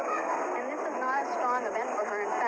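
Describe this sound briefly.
Voices talking without a break, heard through an old, muffled television broadcast recording.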